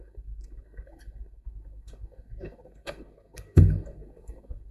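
Scattered light clicks and knocks of a computer power supply's sheet-metal case and circuit board being handled and fitted together, with one louder knock about four seconds in.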